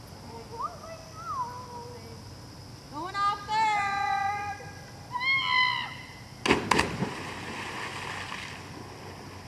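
Children shouting from a lake diving tower, two drawn-out calls, then a splash as they hit the water about six and a half seconds in, followed by a couple of seconds of churning water.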